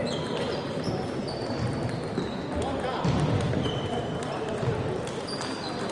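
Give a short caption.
Table tennis balls clicking off bats and tables at many tables at once in a large hall, a dense irregular patter of clicks, with short high squeaks now and then and a steady murmur of voices underneath.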